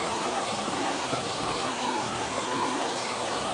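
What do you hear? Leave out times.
Steady outdoor background hiss.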